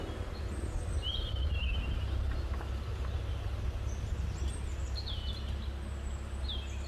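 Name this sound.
car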